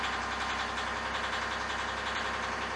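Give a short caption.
Tractor engine running steadily under hydraulic load, powering a forklift-mast elevator platform as it rises.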